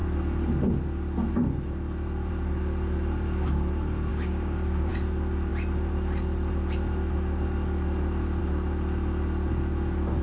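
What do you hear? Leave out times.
A steady low mechanical hum from a running motor.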